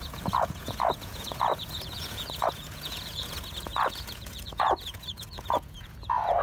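Newly hatched chicks peeping continuously in high, rapid notes while their broody hen clucks, short louder calls every half second to a second.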